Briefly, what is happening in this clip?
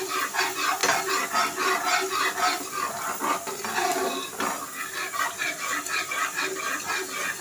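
Spatula stirring and scraping through thick yogurt-tomato gravy in a nonstick pan, a steady run of quick scrapes with a few sharper ones. The gravy is kept moving continuously just after the yogurt has gone in.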